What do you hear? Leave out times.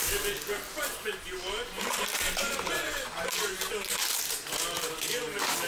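Trading-card box and foil pack wrapper being opened by hand: irregular crinkling, tearing and rustling.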